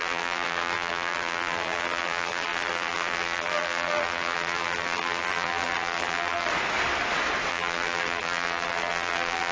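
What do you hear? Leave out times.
Large audience applauding steadily, a dense, even clapping that keeps going without a break.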